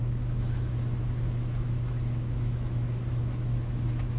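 Basketball trading cards being slid one by one from the front to the back of a stack held in the hand: faint scraping and rustling of card stock over a steady low hum, with a sharp click near the end.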